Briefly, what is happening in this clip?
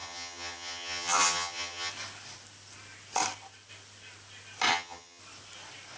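A knife scraping and clattering through kinetic sand on a hard surface.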